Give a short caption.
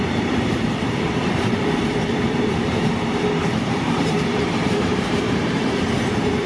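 Freight train of container flatcars rolling steadily past on the rails, a continuous clatter of wheels with a held tone running through it.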